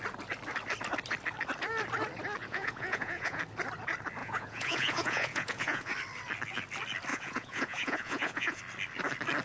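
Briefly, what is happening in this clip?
Mallard ducks quacking in a dense run of rapid calls.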